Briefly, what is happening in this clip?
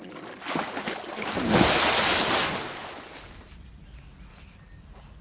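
A large splash of lake water.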